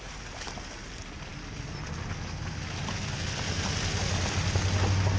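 White Ford pickup truck driving up a wet, muddy dirt road: a steady engine hum with tyres hissing on the wet surface, growing louder from about halfway and loudest near the end.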